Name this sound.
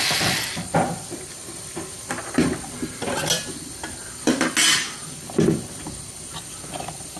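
cordless screwdriver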